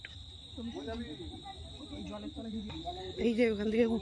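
Crickets trilling, a steady unbroken high tone, under people talking.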